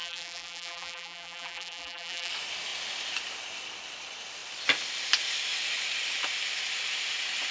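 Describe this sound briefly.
Ham and an egg frying in a pan on a portable gas stove.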